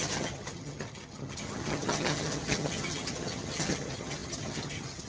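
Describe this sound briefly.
Strong wind buffeting a pop-up camper, heard from inside.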